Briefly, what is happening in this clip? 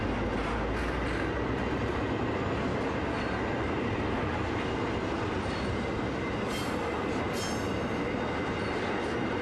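Container wagons of a freight train rolling past: a steady rumble of steel wheels on rail with thin squealing tones and a few sharp clicks.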